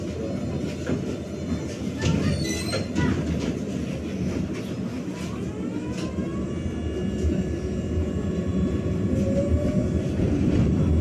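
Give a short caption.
BKM-60102 tram pulling away.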